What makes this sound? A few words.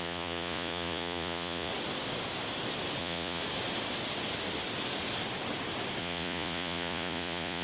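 waterfall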